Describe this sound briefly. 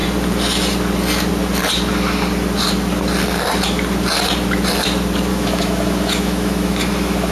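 A whittling knife paring thin chips off a small wooden bird carving.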